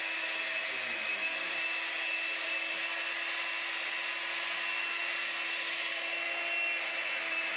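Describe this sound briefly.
Electric hand mixer running steadily with a high motor whine as its beaters mix cake batter in a bowl.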